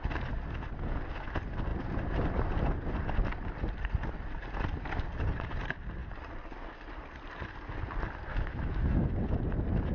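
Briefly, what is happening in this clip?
Mountain bike riding down a dry dirt singletrack: tyres running over dirt and stones, with many quick rattles and knocks from the bike over bumps, and wind buffeting the camera microphone.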